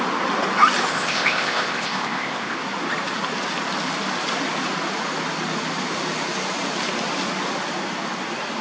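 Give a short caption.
Monkeys splashing through shallow muddy water.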